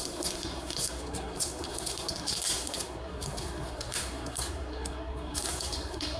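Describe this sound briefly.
Foil-lined plastic packet of air-dry clay being torn open and peeled back by hand: a run of irregular crinkles and crackles with a few sharper snaps, over a steady faint hum.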